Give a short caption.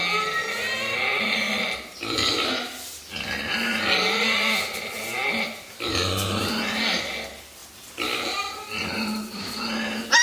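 Pig grunting.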